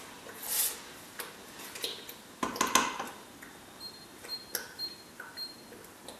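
A wooden spoon stirring thick peanut paste in a stainless steel stockpot, with scattered clicks and knocks of wood against the pot and a louder knock about two and a half seconds in. A few faint, short, high tones sound around the middle.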